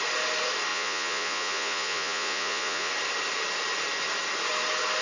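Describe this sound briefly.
Electric fan of a Smart car intercooler blowing air steadily through the core, a constant rush of air with a thin high whine.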